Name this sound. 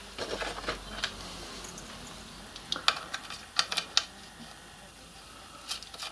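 drill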